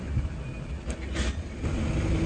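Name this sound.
crow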